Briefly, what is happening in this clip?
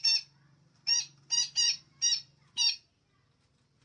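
Bird-lure recording of betet kelapa parrot calls.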